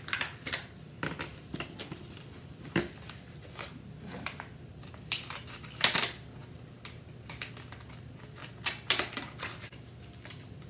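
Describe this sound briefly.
Small plastic hardware packets of screws and an Allen key being handled and opened by hand: irregular crinkling and rustling with sharp clicks, a few of them louder snaps.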